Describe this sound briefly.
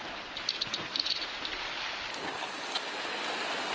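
Sea surf washing against a rocky shore, a steady rush of water that swells and eases, with some wind on the microphone.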